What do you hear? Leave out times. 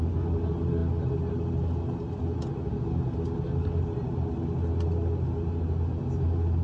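Cabin drone of an ATR 72-600's Pratt & Whitney PW127 turboprops and propellers: a steady low hum with several steady tones over it, holding an even level. A few faint light ticks from the cabin.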